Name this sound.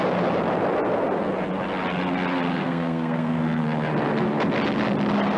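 propeller aircraft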